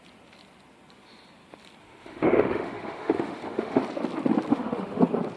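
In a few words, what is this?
thunder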